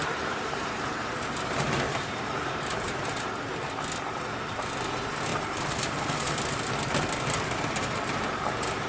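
A crashed drone lying upside down with its motors and propellers still spinning, running at a steady whine.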